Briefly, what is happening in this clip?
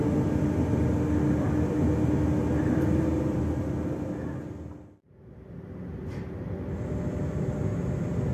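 SNCF Z 20831, a Z2N double-deck electric multiple unit, running with a steady electrical hum over a low rail rumble.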